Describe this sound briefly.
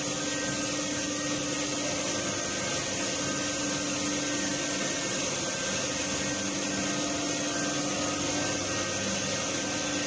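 Automatic PVC pipe threading machine running and cutting a plastic pipe: a steady mechanical hum with a high hiss.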